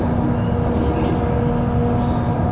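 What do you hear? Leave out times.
Woodland songbirds singing.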